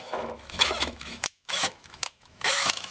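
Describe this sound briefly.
Power drill with a 19 mm spade bit cutting a hole through an aluminium roof rail, the bit squealing against the metal.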